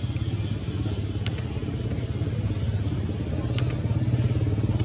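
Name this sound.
engine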